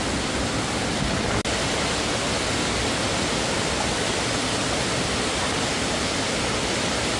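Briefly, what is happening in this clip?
A steady, even rushing noise with no distinct events.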